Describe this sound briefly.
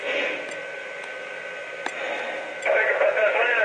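Radio-chatter effect from a Lionel model locomotive's onboard sound system.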